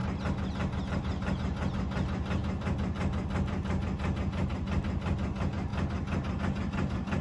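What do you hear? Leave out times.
Narrowboat's inboard diesel engine running steadily at low cruising revs, a constant low, even pulse throughout.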